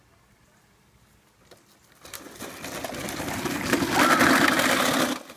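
Plastic wheels of a kid's low three-wheeled ride-on trike rolling and rattling over grass, getting steadily louder as it comes closer, then cut off abruptly near the end.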